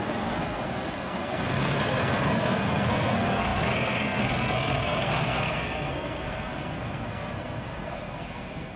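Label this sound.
diesel locomotive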